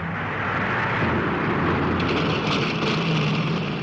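A car engine running as the car drives along, with steady road and engine noise that grows louder about a second in.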